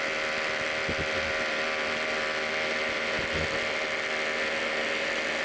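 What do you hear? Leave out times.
Bosch GBH 185-LI cordless SDS-plus rotary hammer drilling into concrete with its GDE 12 dust extractor attached, motor running with a steady whine. It runs in bursts.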